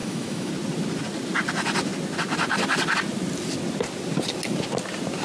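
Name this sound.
pen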